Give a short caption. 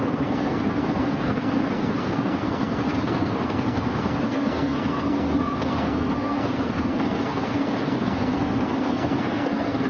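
Intermodal freight train of trailers and double-stacked containers on well cars rolling past close by: a steady rumble and clatter of wheels on rail.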